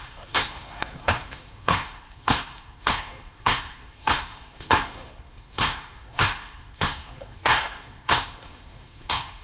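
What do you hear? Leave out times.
Steady, even chopping.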